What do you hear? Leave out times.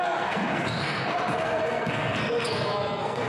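A basketball being dribbled on a hardwood gym floor during a game, with players' voices calling out over it, the whole echoing in a large gymnasium.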